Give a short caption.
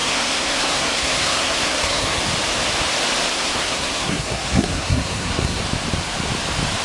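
Waterfall cascading over mossy rocks into a pool: a steady, loud rush of falling water.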